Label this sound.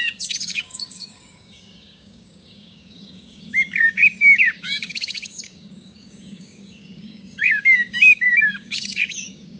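songbird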